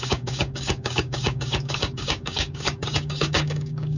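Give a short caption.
Hand shuffling of a Muse Tarot deck.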